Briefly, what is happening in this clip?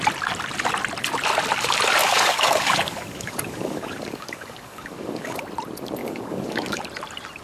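Water splashing and lapping as a hooked northern pikeminnow is brought in at the surface by the rocks.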